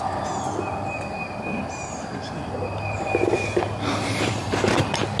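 Woodland ambience: short high bird chirps over a steady high trill. From about three seconds in, footsteps rustle and crunch through leaf litter and brush, with a few sharp snaps near the end.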